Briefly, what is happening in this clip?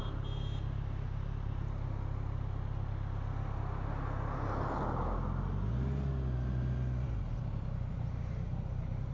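Kawasaki Z1000SX (Ninja 1000) inline-four engine, heard from the rider's seat.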